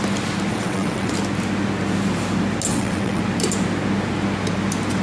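A few light clicks and taps from handling the small parts of an opened smartphone, as its taped metal motherboard shield is lifted off and set down, over a steady low hum. The sharpest click comes about two and a half seconds in.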